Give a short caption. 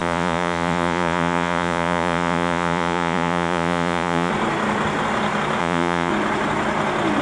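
KiHa 40 diesel railcar's underfloor engine idling steadily while the car stands still.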